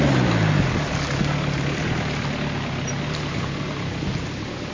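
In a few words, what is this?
car engine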